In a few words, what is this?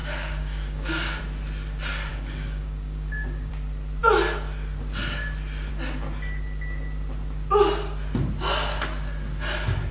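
breathing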